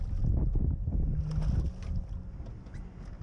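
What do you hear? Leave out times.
Wind buffeting the microphone on an open boat, with water sloshing against the hull.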